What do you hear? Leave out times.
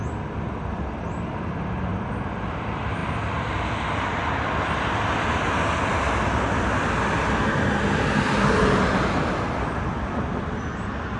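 Road traffic on a multi-lane street: a steady wash of tyre and engine noise, with several cars passing one after another, each swelling and fading away.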